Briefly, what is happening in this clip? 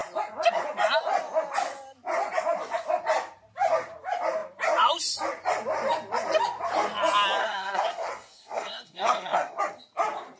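Belgian Malinois puppy barking and yipping in short repeated bursts.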